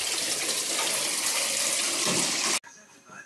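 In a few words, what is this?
rain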